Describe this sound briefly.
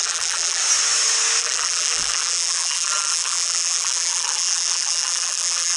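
Electric die grinder running continuously with a saber-tooth flame bit, grinding and shaping wood with a steady high whine.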